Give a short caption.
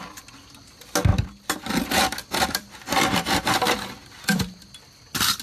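A saw rasping through a green bamboo pole in quick strokes.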